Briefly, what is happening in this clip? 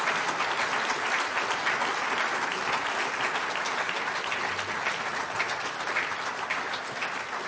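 Audience applauding.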